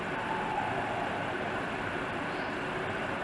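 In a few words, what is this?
background noise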